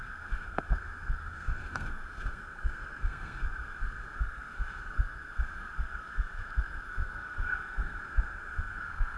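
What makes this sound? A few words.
footsteps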